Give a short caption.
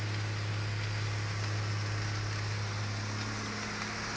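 IHC 1255 tractor's diesel engine running at a steady road speed: a strong, even low drone over road and wind noise, heard from the driver's seat.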